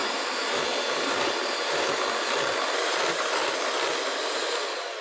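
Electric hand mixer running steadily, its beaters whipping stiff egg whites with added egg white powder in a bowl. The motor fades out over the last second.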